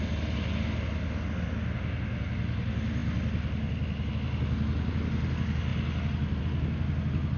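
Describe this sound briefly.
Antonov An-2's nine-cylinder Shvetsov ASh-62 radial engine and propeller running steadily as the biplane taxis on grass.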